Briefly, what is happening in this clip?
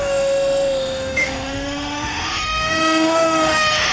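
Electric motor and propeller of an RC foam F-35 model plane under power.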